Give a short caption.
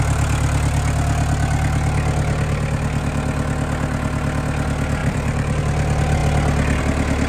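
Yanmar FX32D compact tractor's four-cylinder diesel engine idling steadily.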